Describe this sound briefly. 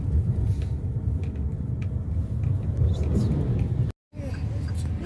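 Steady low rumble of engine and road noise inside a moving car's cabin.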